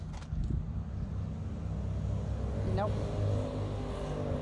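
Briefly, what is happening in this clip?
An engine running steadily at low speed, a low rumble.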